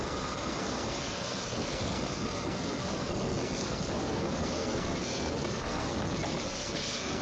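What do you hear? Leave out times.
Helicopter turbine engine and rotor running steadily on the ground after landing, with a faint steady whine, mixed with wind buffeting the microphone.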